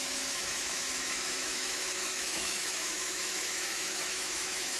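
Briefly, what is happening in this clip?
iRobot Roomba 761 robot vacuum running steadily, a constant hiss of its vacuum fan and brushes with faint steady motor hum underneath and an occasional small click.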